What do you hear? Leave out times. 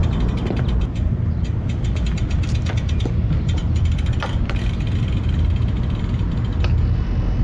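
Road bike riding, with steady wind rumble on a bike-mounted camera's microphone.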